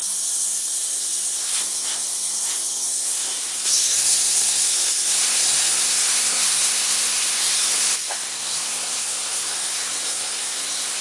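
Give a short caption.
CNC plasma cutter's torch hissing steadily as it cuts galvanized sheet steel.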